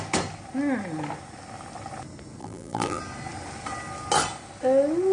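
Wooden spoon tapping and knocking against a nonstick pot of simmering adobo: a quick run of sharp taps at the start, then single knocks about two and a half and four seconds in. A cat meows briefly about half a second in, and again near the end with a longer call that rises and falls.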